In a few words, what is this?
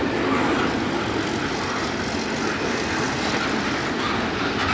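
freight train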